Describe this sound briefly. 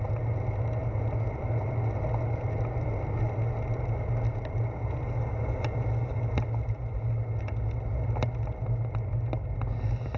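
Steady rumble of bicycle tyres rolling on wet pavement, with handlebar vibration, picked up through a handlebar-mounted GoPro Hero 4, and a few light knocks.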